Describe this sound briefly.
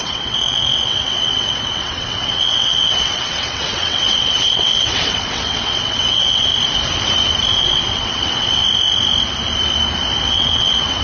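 Night-time chorus of crickets chirping.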